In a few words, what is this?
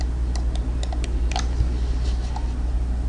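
computer clicks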